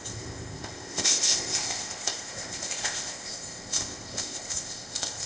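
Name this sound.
cutlery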